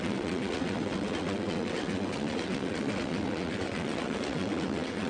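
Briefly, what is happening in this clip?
Freight train of loaded double-deck car-transport wagons rolling past close by: a steady rumble of wheels on rails with rapid clickety-clack over the rail joints.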